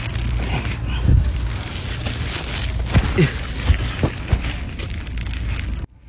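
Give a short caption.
Plastic-wrapped toilet paper packs crinkling and rustling as they are shifted and pushed against, with scattered knocks.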